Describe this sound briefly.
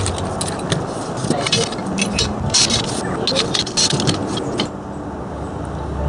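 Steel rods, clamp brackets and fittings of a homemade autobody pulling bridge clinking, knocking and scraping against each other and the square steel tube as they are handled and fitted together. The clinks come irregularly, many short sharp knocks one after another.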